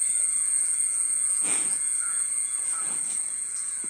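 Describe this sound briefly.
Farmyard birds calling: a few short separate calls and chirps over a steady high-pitched whine.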